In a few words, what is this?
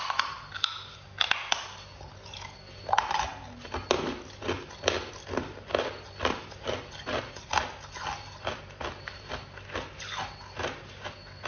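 ice chewing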